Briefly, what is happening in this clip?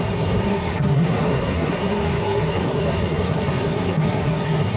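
Cleaver blade knocking on a wooden chopping board as chillies and a block of tempeh are cut.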